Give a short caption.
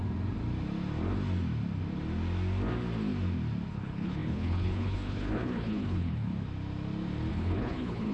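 Yamaha WR155R's single-cylinder engine running, first at a steady idle.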